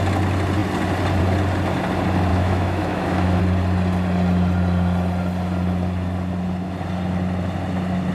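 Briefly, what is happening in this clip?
Kubota DC-70 Plus rice combine harvester's diesel engine running steadily under load while it cuts and threshes rice.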